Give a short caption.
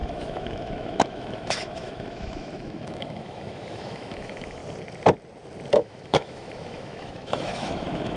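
Aggressive inline skate wheels rolling on asphalt, a steady rolling noise.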